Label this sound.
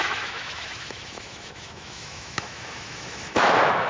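firecracker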